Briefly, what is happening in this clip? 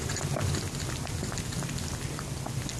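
A cat lapping liquid from a shallow bowl.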